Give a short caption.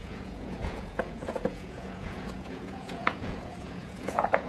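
Light clicks and taps of hard plastic as hands handle the opened vacuum cleaner's housing and wiring: a handful of separate knocks.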